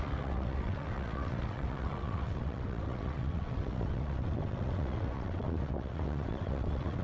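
Strong wind buffeting the microphone, with sea waves surging and breaking against a rock breakwater; a few sharper surges of water or gusts come in the second half.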